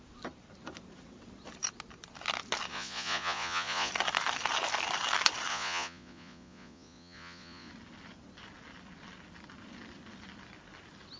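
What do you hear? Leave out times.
Hand-made pour-over coffee preparation.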